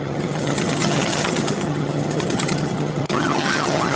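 Ambulance siren wailing, its pitch sweeping up and down about twice a second, cutting in suddenly near the end. Before it there are faint bird calls.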